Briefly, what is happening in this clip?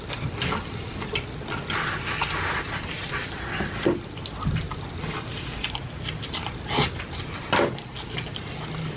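A man chewing cheese pizza, with irregular wet mouth smacks and clicks throughout. A few sharper smacks stand out.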